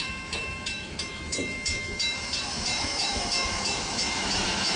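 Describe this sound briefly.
Loaded grain hopper wagons of a freight train rolling past a level crossing: a steady rumble with regular clacking of wheels over the rail joints and brief high wheel squeals. Steady ringing tones from the level-crossing bell sit over it.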